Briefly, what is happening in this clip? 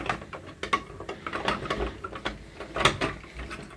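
Irregular plastic clicks and rattles of a custom Lego toy minigun being handled and worked.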